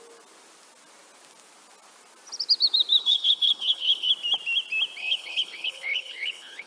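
Canyon wren singing: a cascade of clear whistled notes that falls steadily in pitch and slows down, starting about two and a half seconds in and ending with a short harsh note.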